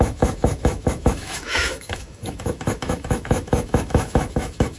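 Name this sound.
pencil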